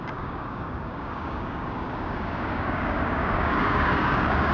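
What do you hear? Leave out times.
Road traffic with heavy diesel trucks driving past one after another, each one swelling up and fading away with engine and tyre noise.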